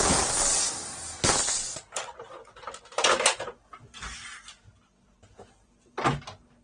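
A loud burst of noise lasting about a second and a half ends in a sharp knock. Then come scattered clicks and clatter of plastic game cartridges being handled at a cartridge game console, over a faint steady hum.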